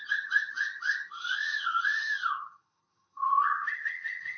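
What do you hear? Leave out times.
A man whistling through pursed lips to imitate birdsong: four bursts of quick, rising chirps and warbling trills with short pauses between them.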